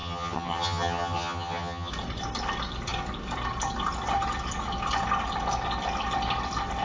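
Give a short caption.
Elderberry juice trickling and dripping from a fruit press into a stainless steel pot, faint, with many small scattered ticks.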